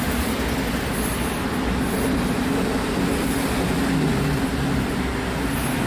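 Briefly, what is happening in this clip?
Steady low rumble of urban road traffic.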